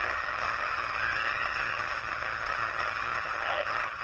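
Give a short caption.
Studio audience applauding steadily, a dense even clapping that welcomes a guest onto a television talk show.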